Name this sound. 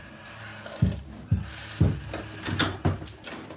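hand milking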